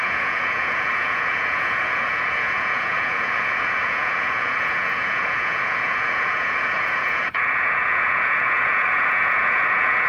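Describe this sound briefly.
Software-defined radio receiver playing steady shortwave static around 14 MHz in AM mode.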